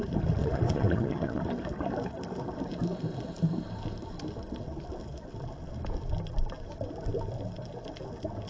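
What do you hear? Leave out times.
Scuba diver's regulator underwater.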